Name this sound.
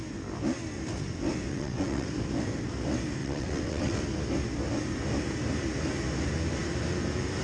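motorcycle engine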